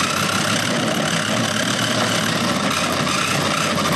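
A cheap toy RC car's small electric motor and gears whine steadily as it drives across a hard floor, with the rattle of its wheels and body. It is heard close up from a phone taped to the car.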